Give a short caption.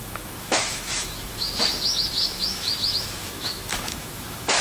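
Dry twigs crackling and clicking as they are handled and laid across a steel fire pit.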